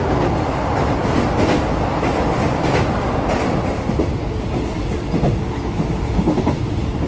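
Passenger train carriage in motion, heard through an open window: a steady rumble of wheels on the rails with irregular clacks as the wheels pass over rail joints.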